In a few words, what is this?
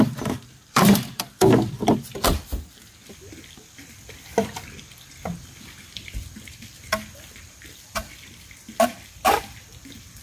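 machete chopping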